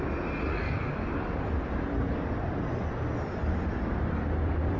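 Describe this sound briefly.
Steady outdoor city background noise, dominated by a low rumble like distant traffic, with no single distinct event standing out.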